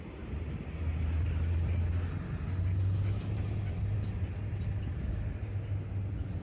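A motor vehicle's engine running close by, a low hum that swells about a second in and then holds steady.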